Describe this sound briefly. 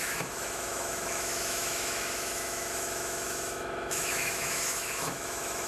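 Steady hiss of air with a steady machine hum beneath it, from the CNC plasma cutting setup with the torch not firing.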